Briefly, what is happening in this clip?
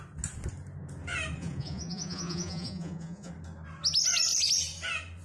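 A caged songbird singing in repeated phrases.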